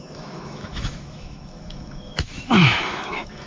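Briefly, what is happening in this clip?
Fishing pliers working a hook free from a small muskie's mouth inside a landing net.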